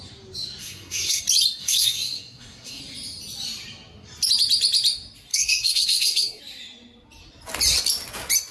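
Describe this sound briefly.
Rosy-faced lovebirds chirping in short, shrill bursts, several birds calling over and over.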